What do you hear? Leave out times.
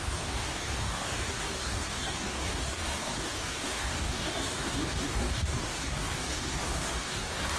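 River water rushing steadily, the river running high after heavy rain.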